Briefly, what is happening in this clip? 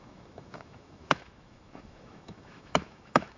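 Hatchet chopping through a thin pine pole.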